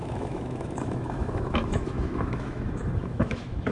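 Bicycle riding noise picked up by a chest-mounted action camera: steady wind and road rumble, with a few sharp clicks and knocks from the bike, strongest near the end.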